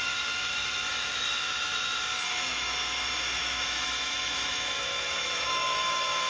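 Wood lathe running with a steady motor whine as the spindle blank spins. From about the middle a turning gouge cuts into the blank, adding a cutting hiss and a new tone, a little louder near the end.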